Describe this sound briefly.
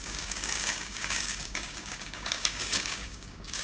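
Food packaging rustling and crinkling in irregular bursts as it is handled, with a few brief voice fragments.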